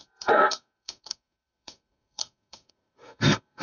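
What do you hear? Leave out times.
Elena Smerch police siren unit sounding through its two horn loudspeakers, very loud.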